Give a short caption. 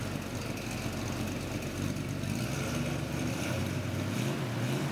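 Engine of a custom Ford Mustang station wagon idling with a steady low rumble.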